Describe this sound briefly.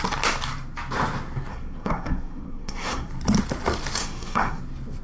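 Trading-card pack wrappers and packaging crinkling and tearing as packs are handled and opened, in two spells of rustling with a few light clicks. A low steady hum runs underneath.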